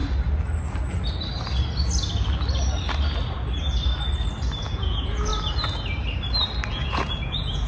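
Several small birds chirping and twittering, many short high calls overlapping throughout, over a steady low rumble of background noise.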